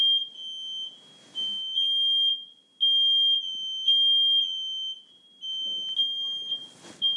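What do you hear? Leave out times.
Household smoke alarms going off in a false alarm, with no fire as the owner says: a loud, high-pitched tone sounding in repeated beeps.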